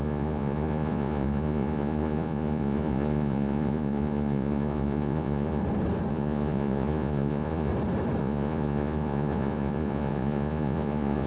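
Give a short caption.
Steady cabin noise inside an Embraer ERJ-145 regional jet: an even drone from its rear-mounted Rolls-Royce AE3007 turbofans and the airflow, heard while on approach with the flaps extended.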